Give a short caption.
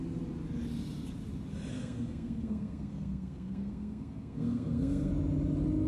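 Alexander Dennis Enviro 200 Dart bus heard from inside the saloon.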